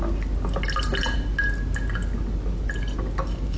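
Lemon juice dripping into a glass as a lemon piece is squeezed by hand: an irregular patter of small drops with short high plinks, busiest about a second in.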